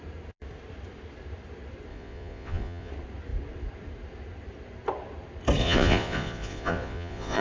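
Steel tools clanking against a 3/4-inch ratchet and socket as a cheater bar is worked on the seized front crankshaft nut of a 1936 Caterpillar RD-4 engine: a few light knocks, a clattering burst a little past halfway, then a single loud sharp crack near the end as the nut breaks loose.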